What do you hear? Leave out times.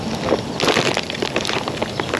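Crinkling and rustling of plastic lure packaging and fishing gear being handled, with scattered sharp clicks and knocks.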